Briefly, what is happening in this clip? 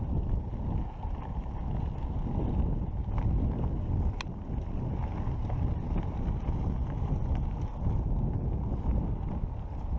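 Wind buffeting an action camera's microphone on a moving mountain bike on a rough dirt road.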